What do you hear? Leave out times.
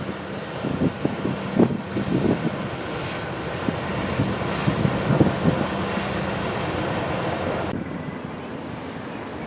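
Steady low drone of a passing container ship's diesel engines, with a couple of fixed hum tones.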